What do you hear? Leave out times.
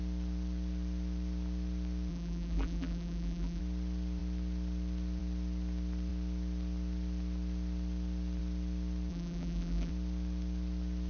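Steady electrical mains hum with several overtones and a faint hiss underneath.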